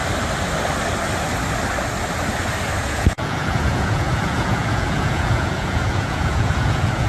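Steady rushing of a flood-swollen river, an even noisy wash. A short thump and a momentary break about three seconds in mark a cut in the recording, after which the rush has a little more low rumble.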